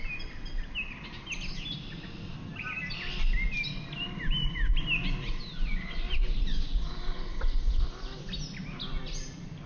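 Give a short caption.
Swamp soundscape: many birds calling and chirping at once, overlapping throughout, with intermittent low rumbles underneath.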